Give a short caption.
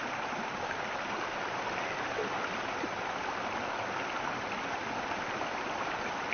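Running water rushing steadily and evenly, the continuous sound of flowing water.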